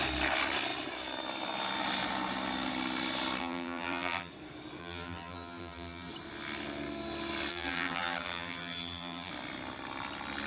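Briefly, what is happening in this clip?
Thunder Tiger Raptor G4 E720 electric model helicopter flying 3D aerobatics: its Spin 700 rotor blades beat and whoosh over the whine of the Scorpion electric motor and drive. The pitch keeps swinging up and down as the helicopter swoops past, climbs and changes load.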